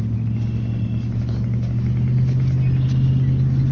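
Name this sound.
vehicle engine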